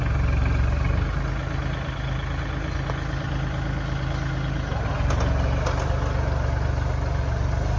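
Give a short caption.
The engine of a JCT BS400 boom-sprayer rig runs steadily as the machine drives along, with one brief knock late on.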